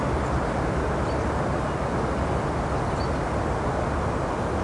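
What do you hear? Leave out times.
Outdoor ambience: a steady low rumble of background noise.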